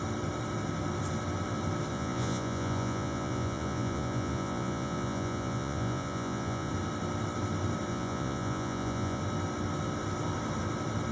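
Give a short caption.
Steady electrical hum with a faint even hiss, a few faint ticks.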